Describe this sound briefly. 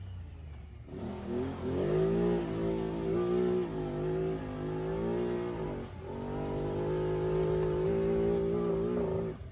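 Honda side-by-side's engine under way on a rough dirt trail, its pitch rising and falling in repeated surges as the throttle is worked.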